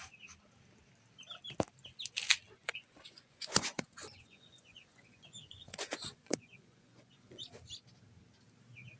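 Muscovy ducklings peeping faintly in short, scattered calls, with a few sharp clicks, the loudest about three and a half seconds in.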